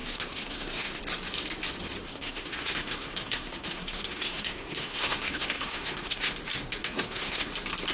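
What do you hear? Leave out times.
Plastic wrapper crinkling and crackling as it is worked open by hand, with close chewing and fork-on-plate sounds. Many quick clicks run throughout with no steady beat.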